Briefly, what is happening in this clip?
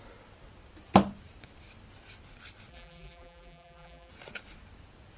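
Playing cards being handled and flicked through one by one: faint light clicks and slides of card against card.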